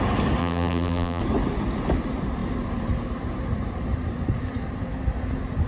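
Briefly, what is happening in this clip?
ScotRail Class 170 Turbostar diesel multiple unit running past along the platform, its underfloor diesel engines humming steadily.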